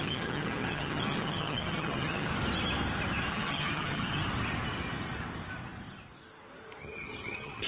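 Small birds chirping, with a quick run of high notes about three and a half seconds in, over a steady low rumble of background noise. It all fades away near the end.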